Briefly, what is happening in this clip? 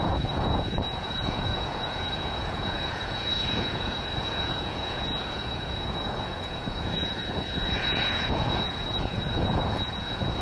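Kawasaki T-4 jet trainer's twin turbofan engines running at taxi power, a steady high whine, under heavy, gusty wind buffeting on the microphone.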